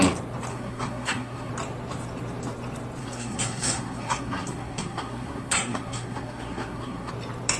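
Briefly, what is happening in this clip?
Close-miked chewing of a pepper: scattered wet mouth clicks and smacks.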